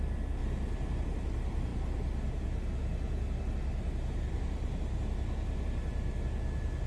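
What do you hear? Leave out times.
Helicopter noise heard inside the cabin in flight: a steady, loud drone of rotor and engine, heaviest in the low end, with a faint high whine.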